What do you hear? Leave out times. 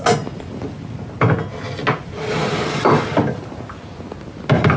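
Metal chalice and altar vessels being handled and wiped with a cloth.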